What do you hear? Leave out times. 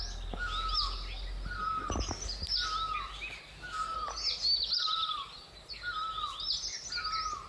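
Morning birdsong.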